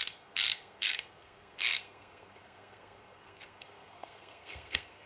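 Socket ratchet clicking in four short rasping bursts, about one every half second, as it turns the bleed screw on a cast-iron brake caliper. A few faint ticks follow, then a sharper click about four and a half seconds in.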